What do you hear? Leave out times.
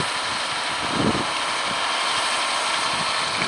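John Deere 6250R tractor's six-cylinder diesel engine running steadily under load as it pulls a seven-furrow plough through the soil, with a faint steady whine.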